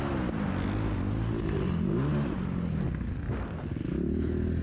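KTM 350 EXC-F's four-stroke single-cylinder engine revving hard, its pitch rising and falling again and again as the throttle opens and closes. The engine note drops briefly about three and a half seconds in, then picks up again.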